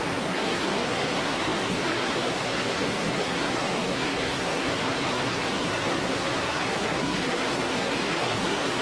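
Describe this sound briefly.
Steady rushing of water cascading over rocks, from a rocky stream and a tiered waterfall.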